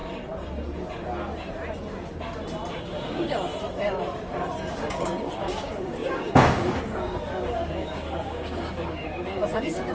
'after sales gatherings': chit-chats around chess and jelen